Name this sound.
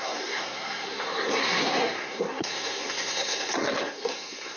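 impact driver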